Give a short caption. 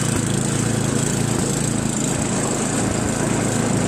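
Craftsman 928 snowblower's 9-horsepower engine running steadily at an even pitch as the machine is moved along.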